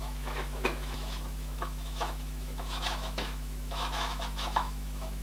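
Steady low hum of the milling machine, with irregular light rustles and scrapes of a sheet of paper held against the end mill to touch the cutter off on the steel workpiece.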